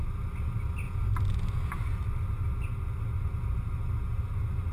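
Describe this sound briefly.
Car driving noise picked up by an action camera mounted on the car: a low rumble of engine, tyres and wind, with a few brief clicks.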